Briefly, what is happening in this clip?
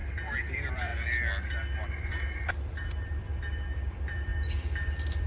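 An MBTA commuter rail train approaching and running past.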